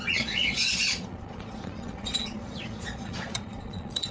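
Salt being poured into a bowl of shredded chicken filling, a short rustling patter in the first second. Then a few scattered light clicks and clinks of a utensil against the bowl, with a cluster of sharper clinks and a brief squeak near the end.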